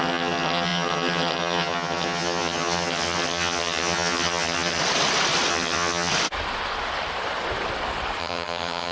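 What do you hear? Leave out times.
Running stream water, a steady rush without rhythm or tone.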